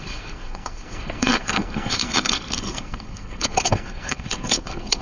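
An inflatable air wedge being pumped up by hand under a window frame: irregular soft squeezes and rubbing, with a few sharp clicks near the end.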